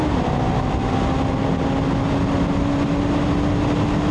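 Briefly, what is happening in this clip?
A 2001 Yamaha YZF-R1's inline-four engine accelerating hard.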